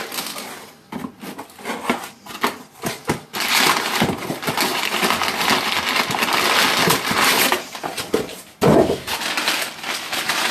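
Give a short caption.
A cardboard shipping box being torn open by hand and its crumpled packing paper pulled out: steady rustling and crinkling of paper and cardboard.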